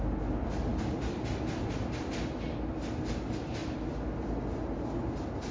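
Barber's scissors snipping hair in quick runs of about four snips a second, over a steady low room hum.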